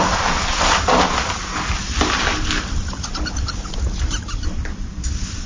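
Bat clinging to a concrete tunnel wall giving faint, rapid, very high-pitched chittering in short runs, about two seconds in and again about four seconds in. Two soft knocks come in the first second.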